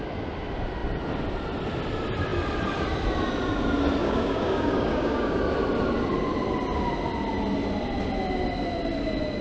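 London Underground Victoria line 2009 stock train running into a station platform and braking. A deep rumble builds, with several whines falling steadily in pitch as the train slows.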